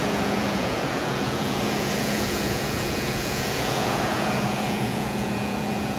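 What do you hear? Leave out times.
MTR M-Train standing at a station platform with its doors open: its onboard equipment gives a steady hum.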